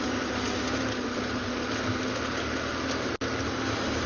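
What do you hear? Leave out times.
Open safari vehicle's engine running steadily as it drives along a dirt track.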